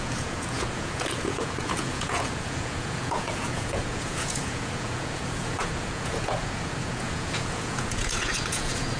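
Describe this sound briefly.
Romance Angels oracle cards being shuffled by hand.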